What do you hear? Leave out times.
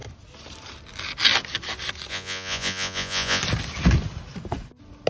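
Black taro stalks being cut with rapid sawing strokes, the stems and leaves rustling and scraping.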